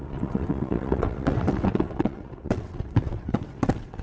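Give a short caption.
Aerial fireworks display: shells bursting in quick succession, a dense run of bangs and crackles over a steady low rumble.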